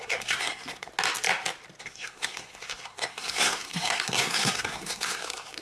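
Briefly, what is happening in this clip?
A clear plastic bag crinkling and rustling as it is handled, in uneven bursts, with scattered light clicks and taps.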